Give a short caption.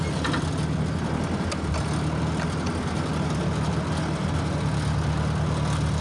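Old Ford Workmaster 641 tractor's four-cylinder engine running steadily while the tractor is driven in gear, with a few light knocks along the way.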